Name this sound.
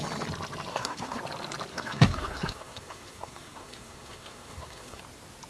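boiling stew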